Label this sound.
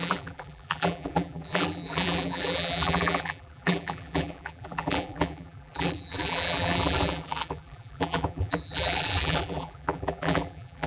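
power drill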